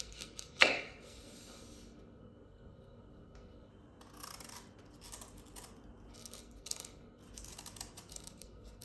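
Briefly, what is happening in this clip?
A kitchen knife peeling a celeriac: repeated short scraping strokes of the blade cutting away the rough skin.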